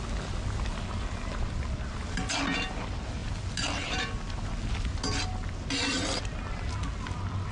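Chicken being stirred in a pot as it cooks down over the fire, with four short scraping strokes of the stirring utensil against the pot, over a steady low rumble.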